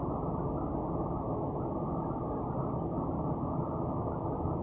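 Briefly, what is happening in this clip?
A steady, even low rumble of background noise with no distinct events.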